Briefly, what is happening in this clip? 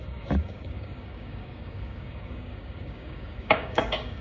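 Ceramic coffee cup set down on a marble countertop.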